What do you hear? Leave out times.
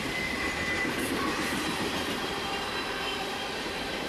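Norfolk Southern freight train's cars rolling past on the rails.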